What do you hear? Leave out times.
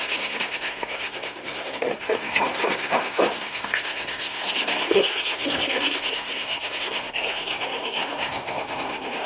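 Felt-tip marker rubbing back and forth on paper while colouring in.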